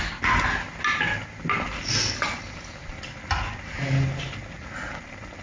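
Metal ladle clinking and scraping against an aluminium pot while stirring ground coconut paste into a green peas curry. Three sharp clinks in the first two seconds, then softer knocks and scraping.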